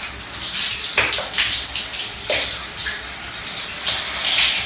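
Handheld shower head spraying water onto a golden retriever's wet coat, an uneven hiss with a few louder splashes as the spray and a hand move over the fur.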